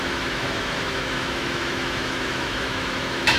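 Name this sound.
machinery hum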